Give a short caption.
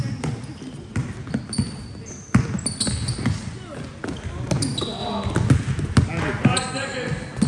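Indoor basketball game: the ball bouncing on the court, sneakers squeaking on the hall floor, and players calling out, all with a hall's echo.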